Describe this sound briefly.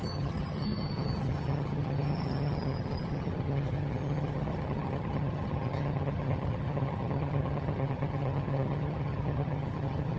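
The Cummins ISL9 inline-six diesel of a NABI 416.15 transit bus, heard from inside the bus as it drives.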